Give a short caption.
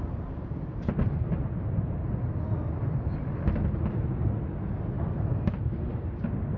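Fireworks display heard from about a kilometre away: a continuous low rumble of bursting shells.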